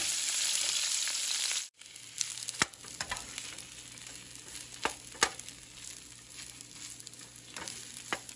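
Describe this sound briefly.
Fried rice with beef cubes sizzling in a hot frying pan as a spatula stirs it, with several sharp scrapes and knocks of the spatula against the pan. The sizzle breaks off briefly a few times.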